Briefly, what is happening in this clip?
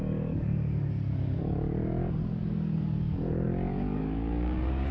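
Kawasaki Ninja 400 parallel-twin engine heard from on board while riding. The engine note climbs under throttle and drops in short steps at the gear changes.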